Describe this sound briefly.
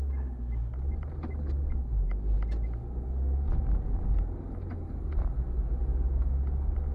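A car engine idling, heard from inside the cabin, with a steady turn-signal ticking while the car waits to pull out.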